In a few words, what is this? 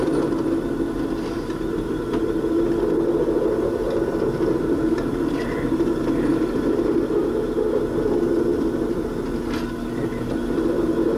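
drill press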